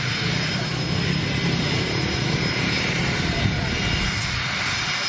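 Twin rear-mounted jet engines of a Gulfstream business jet running at taxi power: a steady rush with a thin, high whine over it.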